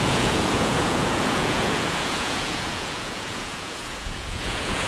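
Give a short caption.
Ocean surf breaking and washing up a sandy beach: two long surges of wave noise.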